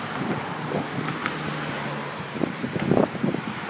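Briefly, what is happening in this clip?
Cars driving past on a road: steady traffic noise of engines and tyres, with a few brief thumps.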